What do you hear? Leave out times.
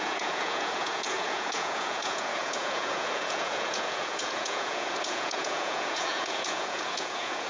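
Two burning fire sticks being spun: a steady rushing of flame with many scattered sharp crackles.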